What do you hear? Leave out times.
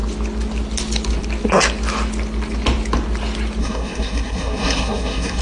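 A cat and a dog licking and eating spray cheese: wet lapping and smacking, with a few sharp clicks, over a steady low hum.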